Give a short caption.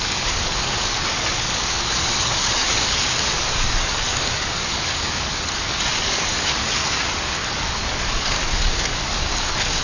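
Wind rustling the dry leaves and stalks of a mature corn field: a steady, crisp, rain-like hiss that swells in gusts several times.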